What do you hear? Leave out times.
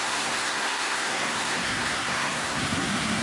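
Loud, heavy tropical rain falling steadily.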